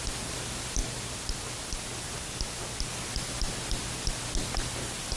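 About a dozen faint, irregularly spaced clicks of a stylus tip tapping on the glass of an interactive whiteboard screen while a word is written.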